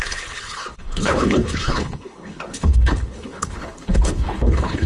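Knocks and dull low thuds in a small aluminium dinghy as people shift and step about in it, with light rattles and clicks. The heaviest thuds come in the second half, three of them about a second apart.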